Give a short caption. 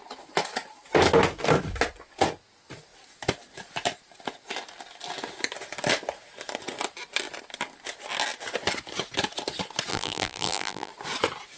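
Small cardboard box being opened by hand: paper flaps rustling and scraping.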